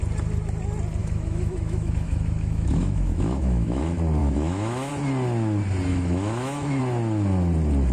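Ford Laser sedan's engine idling, then revved twice, its pitch rising and falling each time before settling back to idle near the end. It is heard through an exhaust whose front resonator has snapped off, which makes it very noisy.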